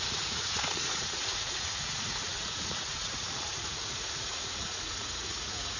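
Concrete grout gushing from a pump hose nozzle into the cells of a block wall, a steady wet rushing over the continuous hum of the grout pump's engine.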